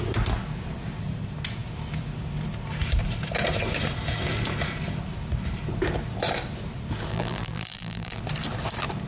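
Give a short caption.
Steel W-Lok Ovallok padlock being set into a small bench vise and clamped: scattered metal clicks and knocks.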